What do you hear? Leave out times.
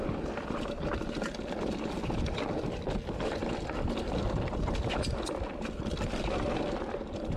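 Specialized Rockhopper hardtail mountain bike rolling downhill on a rocky dirt singletrack: tyres crunching over loose stones and gravel, with the bike rattling and clattering over the rough ground throughout. Wind buffets the camera microphone.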